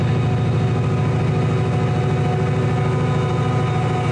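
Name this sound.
diesel locomotive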